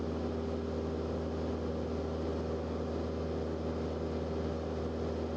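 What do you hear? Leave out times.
Cessna 172's piston engine and propeller giving a loud, steady drone at constant power, with no change in pitch.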